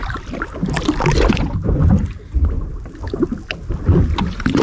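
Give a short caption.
Water lapping and slapping against the hull of a drifting boat in irregular splashes, with low voices nearby.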